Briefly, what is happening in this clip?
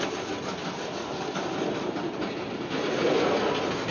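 Freight train boxcars rolling past close by.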